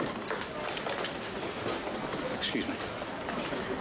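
Indistinct background chatter and general bustle of people moving about, a steady murmur of voices with no clear words.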